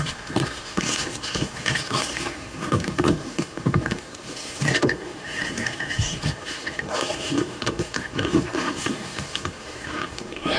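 Irregular plastic clicks and knocks of a dashcam being pushed onto its ball-joint windshield holder, with one sharp click about four and a half seconds in. The fit is a little tight.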